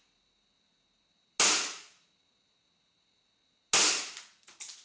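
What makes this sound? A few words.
airsoft pistol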